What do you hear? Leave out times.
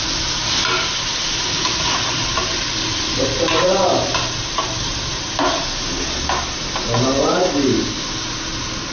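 Chopped fresh tomatoes sizzling in a frying pan over a gas flame while being stirred with a spoon.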